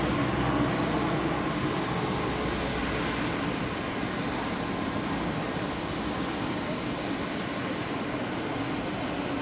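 Four-engined Antonov An-12 turboprop climbing away after takeoff: its engines make a steady, even noise that slowly fades as the aircraft departs.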